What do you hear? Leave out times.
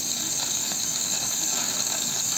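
6000 W fiber laser cutting head cutting 25 mm carbon steel: a steady loud hiss of the gas jet and the cut.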